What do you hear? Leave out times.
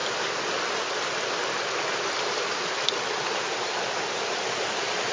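A small mountain stream flowing and babbling close by, steady throughout.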